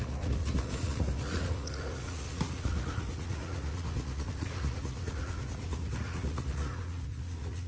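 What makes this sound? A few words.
towel rubbing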